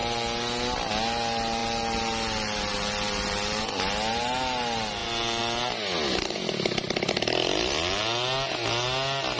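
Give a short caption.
Stihl chainsaw cutting lengthwise along a teak log, its engine running at high revs under load, the pitch wavering as the chain bites.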